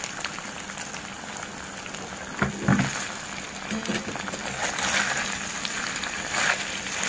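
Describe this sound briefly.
Chicken pieces frying in a steel kadai, a steady sizzling hiss.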